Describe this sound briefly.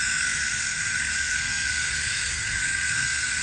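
Motorized FUE extraction punch running with a faint, steady whine, its pitch dipping briefly several times.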